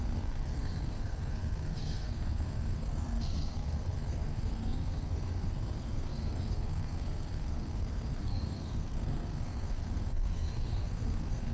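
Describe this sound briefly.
Outdoor yard ambience.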